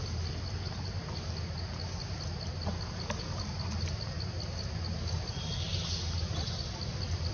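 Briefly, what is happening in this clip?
Outdoor forest ambience: a steady low rumble under a high, evenly pulsing drone of insects.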